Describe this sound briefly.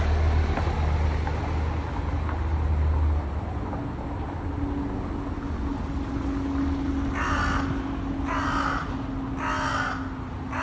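Hooded crow cawing.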